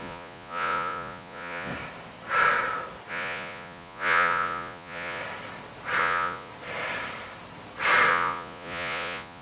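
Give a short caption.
A man breathing hard from the effort of dumbbell preacher curls, in regular pairs.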